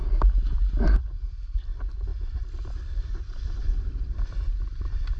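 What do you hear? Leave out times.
Wind buffeting the microphone as a steady low rumble.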